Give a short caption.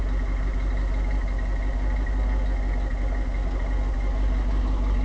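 1978 Ford F350's engine idling steadily with the PTO-driven hydraulic pump engaged, working to raise the rollback bed.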